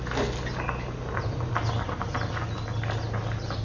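Light clicks and rustling of spring onion stalks being laid over fish in an aluminium wok, over a steady low hum.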